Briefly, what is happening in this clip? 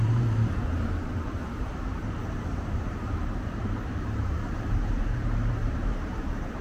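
City street traffic: a steady low rumble.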